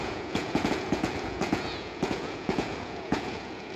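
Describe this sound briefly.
Fireworks display: a rapid, dense string of sharp bangs and crackles from aerial shells bursting.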